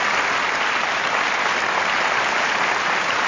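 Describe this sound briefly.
Audience applauding, a steady, unbroken ovation.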